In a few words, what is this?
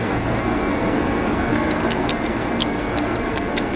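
train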